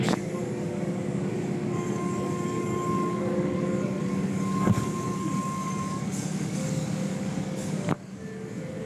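Automatic tunnel car wash heard from inside the car: a steady rumble and hiss of spray and washing gear with a motor hum, broken by three sharp knocks on the car body, and a little quieter after the last one near the end.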